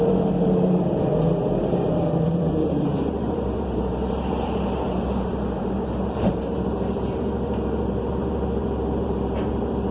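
Cabin drone of a 2005 New Flyer C40LF bus with its Cummins Westport C Gas Plus natural-gas engine, heard with no HVAC running. The engine note drops about three seconds in and settles into a steady low hum, with one sharp click near the middle.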